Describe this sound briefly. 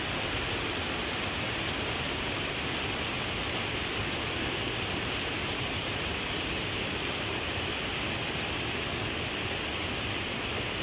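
Running water rushing steadily, a constant even hiss with no breaks or changes.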